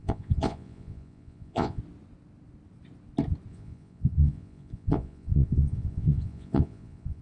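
Fishing pole and tackle being handled: a scattering of sharp clicks and knocks, about six in all, over irregular low rumbling bumps.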